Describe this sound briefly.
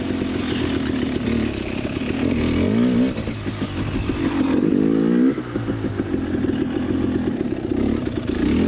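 Off-road dirt bike engine running with constant throttle changes.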